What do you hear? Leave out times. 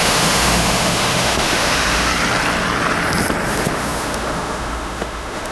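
A van driving past on a wet, slushy road.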